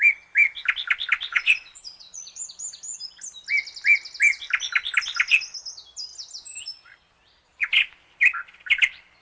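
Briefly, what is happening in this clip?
A songbird singing varied phrases of quick repeated high notes and trills.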